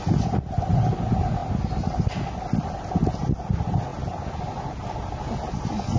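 Irregular knocks and rattles of a chain-link mesh and the ice block sitting on it as orangutans grab and pull at the ice from below, over a steady, even hum.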